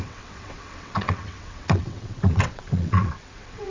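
Computer keyboard being typed on: a handful of irregular keystrokes and knocks with a dull thud to them.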